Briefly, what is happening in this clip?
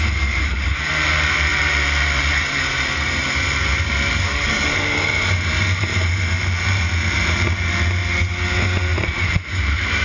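Racing kart engine heard from on board while the kart laps the track, its revs climbing and falling again and again as it accelerates out of corners and lifts into them.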